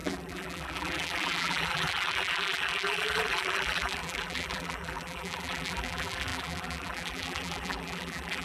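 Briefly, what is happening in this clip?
HO scale model train running on Kato Unitrack, its wheels and motor making a steady rolling noise in three passes.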